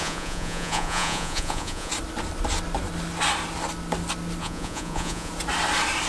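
Plastic spreader scraping and folding polyester body-filler putty on a mixing board, mixing in the hardener paste, in several short strokes. A steady low hum runs underneath.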